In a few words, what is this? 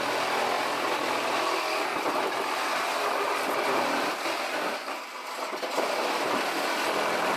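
reciprocating saw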